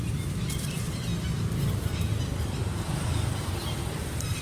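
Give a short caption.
Outdoor background noise: a steady low rumble.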